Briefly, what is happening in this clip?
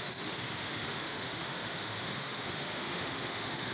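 Oil bubbling and sizzling in a stall's deep fryer as chicken pieces fry, over a steady rumble of street traffic.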